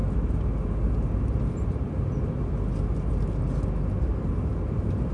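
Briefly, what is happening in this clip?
Airliner cabin noise in flight: a steady low drone of engines and rushing air, with a faint steady hum.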